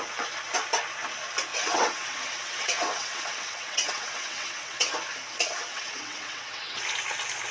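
Potato pieces and chopped tomato sizzling steadily in hot oil in a kadai. A metal spatula stirs them, scraping and knocking against the pan several times.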